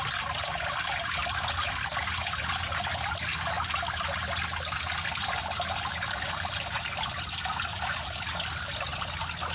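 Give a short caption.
Water trickling and splashing over stones in a small garden rock fountain, a steady bubbling flow with a low hum underneath.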